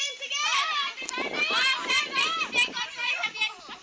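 A group of young people shouting and squealing excitedly over one another, high-pitched and loud, close to the microphone; the outburst swells about half a second in and eases near the end.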